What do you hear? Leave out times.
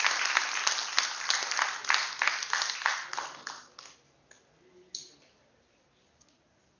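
Audience applauding.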